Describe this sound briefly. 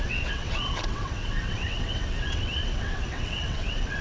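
Small birds chirping in a steady chorus of short, quick chirps over a faint low outdoor rumble, with a couple of faint knocks.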